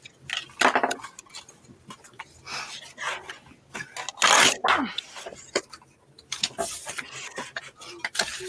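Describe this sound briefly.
Scattered clicks, taps and rustles of paper and craft tools being handled on a work table, with a few sharper clicks. Brief voice sounds come in between.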